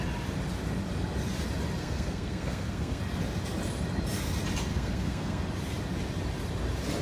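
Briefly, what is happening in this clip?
Freight train's covered hopper cars rolling past close by: a steady, loud rumble of steel wheels on rail, with several brief higher-pitched rattles or screeches.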